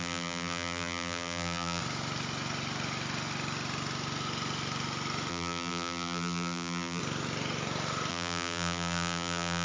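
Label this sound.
pump engine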